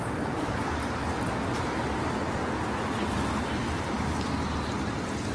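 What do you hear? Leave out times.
City street traffic: cars passing with a steady wash of engine and road noise.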